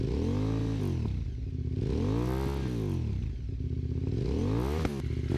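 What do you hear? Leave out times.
KTM 950 SM's V-twin breathing through round Dominator aftermarket silencers.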